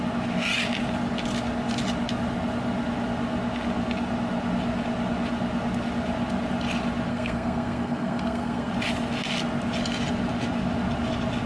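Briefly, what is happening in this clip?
Light metallic clicks and jingles of fishing hooks and thin wire being handled and fitted together, a few at a time, over a steady background hum.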